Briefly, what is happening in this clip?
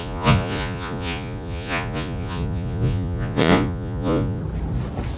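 Small objects being set down and shifted on a wooden desktop: scattered light knocks and clatter.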